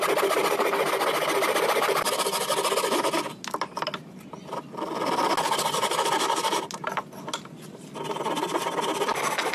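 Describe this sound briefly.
Hand saws cutting through a wooden block.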